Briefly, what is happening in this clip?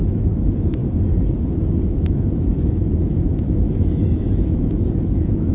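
Jet airliner engines and cabin noise heard from inside the cabin during the takeoff roll and climb-out: a loud, steady roar that eases slightly as the plane climbs.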